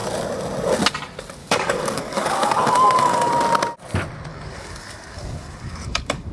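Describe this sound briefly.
Skateboard wheels rolling over rough concrete in several runs, broken by sharp clacks of the board popping and landing.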